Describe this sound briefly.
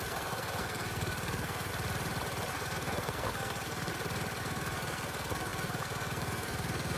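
The engine of a moving vehicle running steadily at an even speed, with tyre and road noise over it.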